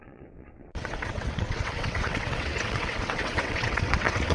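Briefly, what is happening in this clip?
Bicycle riding over a gravel and dirt track: tyre crunch and rumble with wind on the bike-mounted camera.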